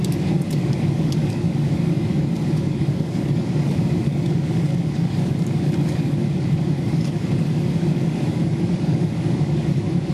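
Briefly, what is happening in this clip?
Steady cabin noise of a Boeing 777-300ER in flight, heard inside the cabin at a window seat over the wing: the even, deep rumble of its GE90-115B engines mixed with the rush of air over the fuselage.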